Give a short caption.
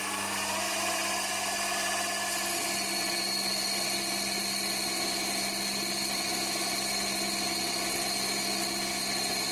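Chinese mini lathe running steadily under power while a boring tool takes light cuts forming an internal cone in the spinning mandrel: a steady mechanical whine made of several fixed tones.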